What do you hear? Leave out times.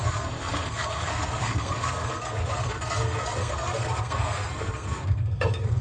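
A metal spoon stirring and scraping around a metal bowl of liquid mixture, a continuous rasping scrape broken by many brief pauses, over a steady low rumble.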